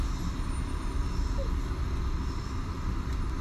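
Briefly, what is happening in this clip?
Vehicle engine running with a steady low rumble, heard from inside the cabin.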